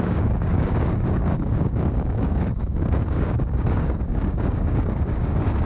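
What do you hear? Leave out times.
Wind buffeting the microphone of a motorcycle moving at road speed: a loud, steady, low rumble.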